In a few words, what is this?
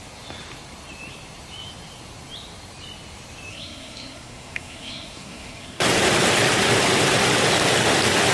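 water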